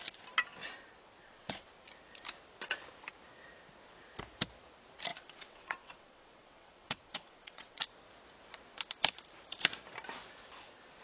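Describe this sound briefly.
Hatchet splitting firewood into kindling: a run of sharp, irregularly spaced cracks and taps of the blade in wood.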